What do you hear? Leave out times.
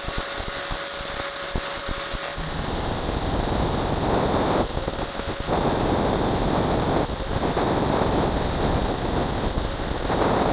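Electric angle grinder with a thin cutting disc cutting square steel tubing: a steady high whine over the rough grating of the disc in the steel.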